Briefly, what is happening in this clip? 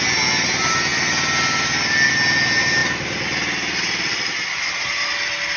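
Angle grinder with a cutting disc cutting through steel rebar: a loud, steady high-pitched whine with a grinding hiss.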